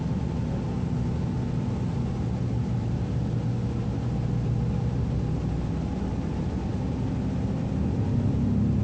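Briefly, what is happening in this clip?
Cabin noise inside a 2012 Gillig Low Floor transit bus under way: a steady engine drone over road and tyre noise. The engine note climbs and swells a few times as the bus picks up speed.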